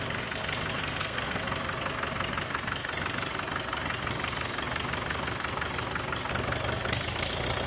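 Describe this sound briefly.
1942 International TD-6 dozer's four-cylinder gas-start diesel engine running steadily in diesel mode, just switched over from gasoline, with an even knock through its firing.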